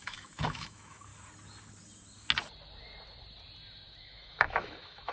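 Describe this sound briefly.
Open-air ambience from a fishing boat, with several sharp knocks and clicks scattered through it, two of them heavier thuds.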